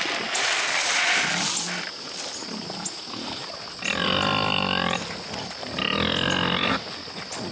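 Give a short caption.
Hungry pigs squealing at feeding time.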